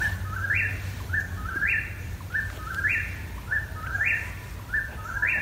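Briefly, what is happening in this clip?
Eastern whip-poor-will singing.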